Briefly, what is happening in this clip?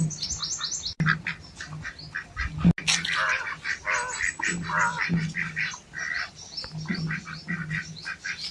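White domestic ducks calling in rapid, short soft quacks, mixed with higher bird chirps.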